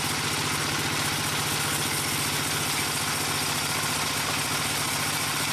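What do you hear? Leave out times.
Band sawmill running steadily, its blade cutting lengthwise through a teak log: a constant machine hum under a dense, even sawing noise.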